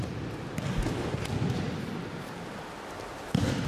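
Aikido practice on gym mats: a few light knocks of feet and bodies on the mats, then a louder thump near the end as the partners close for a throw.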